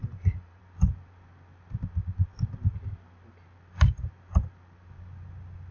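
Computer keyboard keys being typed in short runs of taps, with two sharper key strikes about three and a half seconds in. A steady low hum comes in near the end.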